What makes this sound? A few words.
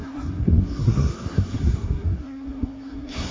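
breathing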